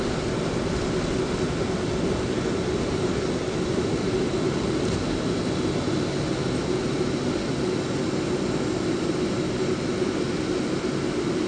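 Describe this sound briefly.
Boeing 737 airliner's jet engines and airflow during takeoff.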